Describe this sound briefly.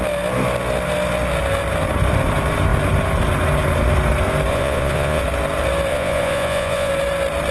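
Onboard sound of a winged dirt-track sprint car's engine at racing speed during a race. One loud, continuous engine note wavers slightly up and down in pitch, with small swells in loudness, over a steady rushing noise.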